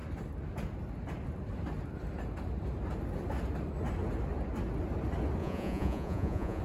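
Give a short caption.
New York City subway train running along an elevated station platform close by: a loud, continuous rumble of steel wheels clattering over the rail joints.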